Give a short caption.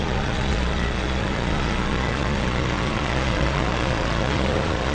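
Tractor engine running with a PTO-driven trailed forage harvester chopping standing corn for silage.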